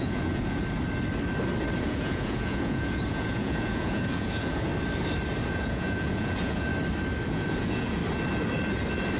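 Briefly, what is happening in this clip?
Freight train's covered hopper cars rolling past close by: a loud, steady rumble of steel wheels on rail, with a thin, steady high squeal over it.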